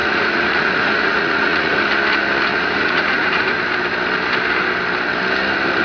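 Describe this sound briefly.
Paramotor trike engine running throttled back during the landing approach, a steady hum with wind rushing past the wing-mounted microphone.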